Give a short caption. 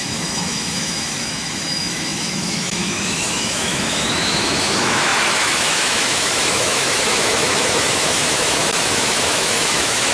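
F/A-18 Super Hornet's twin GE F414 jet engines running up on the catapult.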